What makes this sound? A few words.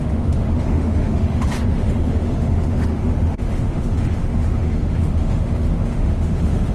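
bus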